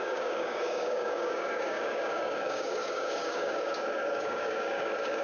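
Steady roar and hum of a commercial wok range's gas burners and kitchen extraction, with a few light clinks of a metal ladle against a wok.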